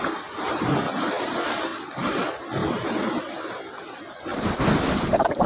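Sea surf washing on the shore, with wind on the microphone.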